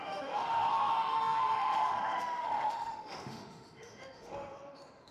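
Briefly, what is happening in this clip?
Basketball dribbled and bouncing on a hardwood gym court, with footsteps and knocks, echoing in the hall.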